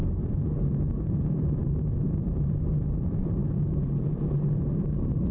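Steady engine and road rumble of a moving car, heard from inside the cabin, with a constant low hum.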